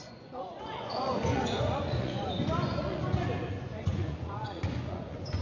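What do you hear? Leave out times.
Basketball bouncing on a gym's hardwood floor, with players and spectators calling out, all echoing in a large gymnasium.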